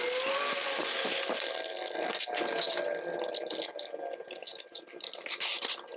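Aerosol can of brake cleaner hissing as it sprays onto the engine block for about two seconds, followed by a cloth rag scrubbing and wiping the surface in quick irregular strokes.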